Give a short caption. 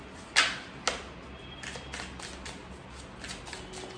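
A deck of tarot cards being shuffled by hand: a run of light card clicks and riffles.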